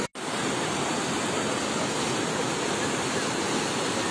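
Floodwater in a mountain stream rushing steadily as a torrent. The sound drops out briefly about a third of a second in.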